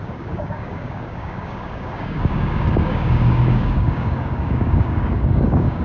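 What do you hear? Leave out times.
A moving bus heard from a passenger's seat: steady low engine and road rumble with wind on the microphone.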